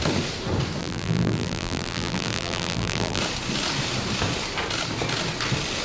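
Many press camera shutters clicking rapidly and densely at once, a steady rain-like clatter over a low room murmur.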